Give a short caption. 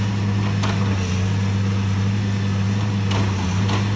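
Heavy equipment's diesel engine running steadily at a constant speed, a loud low hum, with scattered short metallic clanks and knocks as a tracked log loader works.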